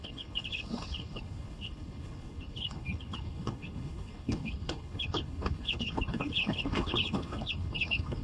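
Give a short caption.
Two-week-old chicks peeping.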